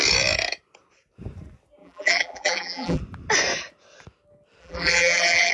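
A young boy burping loudly into a Nest doorbell camera's microphone: a string of separate burps, the longest near the end.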